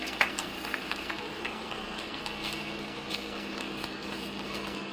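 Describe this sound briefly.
A steady mechanical hum, like a small engine running.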